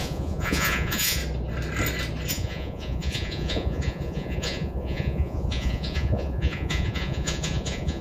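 Steel engine main-bearing caps and their bolts clinking and rattling as they are handled, a scatter of short metallic clinks with a sharper one about a second in, over a steady low hum.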